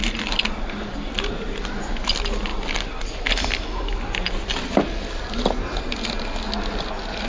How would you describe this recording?
inside a new big store for handcraft tools and construction material, soundmap d - social ambiences and topographic field recordings